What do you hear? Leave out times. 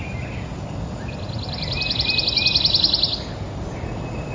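Songbirds singing outdoors.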